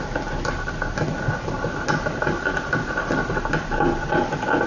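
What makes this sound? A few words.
screwdriver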